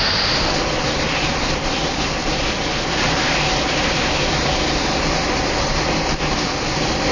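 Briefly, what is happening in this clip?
Category 3 hurricane eyewall wind blowing with wind-driven rain, loud and unbroken, buffeting the microphone.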